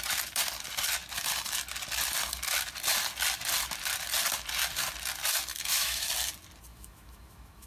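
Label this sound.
crinkling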